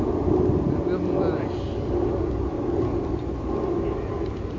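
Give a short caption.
Paramotor's engine and propeller droning steadily in flight.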